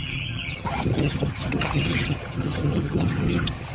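Irregular low rumbling shoreline noise from wind and shallow water, with no steady tone.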